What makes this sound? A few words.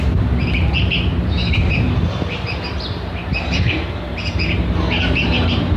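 bulbul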